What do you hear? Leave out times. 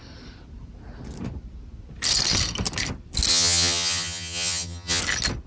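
Loose Lego pieces clicking and clattering as a hand rummages through the pile.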